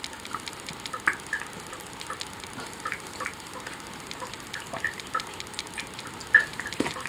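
Irregular small wet ticks and drips, several a second, as a thin trickle of tap water splashes on a cat and into a sink while the cat licks and laps water from its paw; the loudest tick comes a little after six seconds in.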